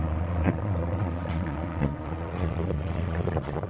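Wind buffeting the microphone of a camera aboard a boat at sea, over a steady low rumble, with short gusts now and then.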